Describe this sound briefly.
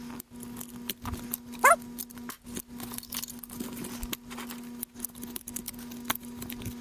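Small clicks and rustles of fingers working the cab-light bulbs and wires inside a plastic toy-train locomotive shell, over a faint steady hum.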